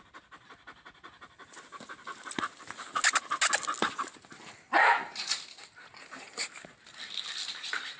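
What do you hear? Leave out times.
Excited dogs panting quickly, with a high whine running through the panting.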